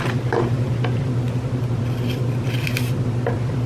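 Celery stalks being handled and trimmed with a small knife on a wooden cutting board: a few faint clicks and snaps over a steady low hum.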